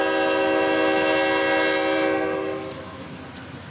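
Freight locomotive's air horn sounding one long steady chord of several notes, which cuts off about two and a half seconds in. After it, freight cars rumble past with a sharp click of wheels over the rail joints.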